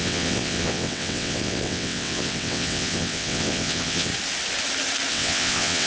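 Ground-level splash fountain jets spraying water onto wet paving, a steady hiss, with a murmur of crowd voices that thins out about four seconds in.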